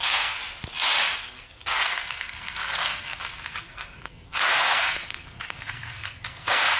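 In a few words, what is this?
soybeans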